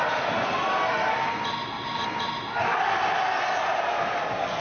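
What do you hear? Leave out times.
Game sound in a gym: a basketball bouncing on the floor under a continuous din of voices and shouting.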